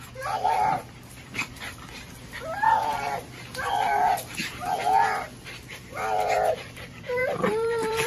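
Shiba Inu whining: a run of short, high, whiny cries about once a second, then one longer drawn-out whine that rises at the end.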